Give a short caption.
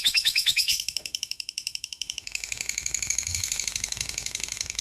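Lovebird singing its 'ngekek'.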